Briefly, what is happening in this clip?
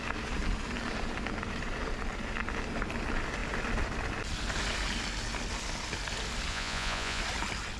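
Wind and riding noise on a GoPro's microphone during a mountain bike ride: a continuous rushing noise with a strong low rumble.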